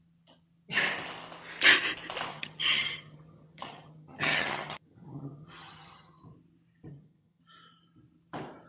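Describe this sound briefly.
A man breathing hard through push-ups.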